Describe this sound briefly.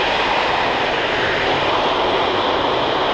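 Large gas fire: escaping gas burning in a tall jet of flame, with a loud, steady rushing noise.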